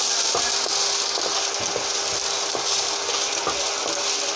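Minced garlic sizzling in hot oil in a wok, a steady hiss with scattered small pops, over a faint steady hum.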